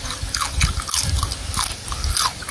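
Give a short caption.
Close-up eating sounds of a person eating crab curry with the hands.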